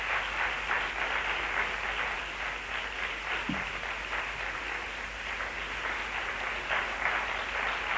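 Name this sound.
applause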